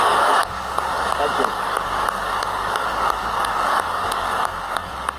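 Audience applauding. About half a second in, the applause thins to a few lone claps, about three a second, which slowly fade.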